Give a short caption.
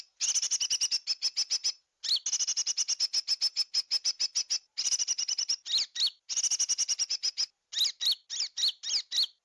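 Bird-trapping lure call.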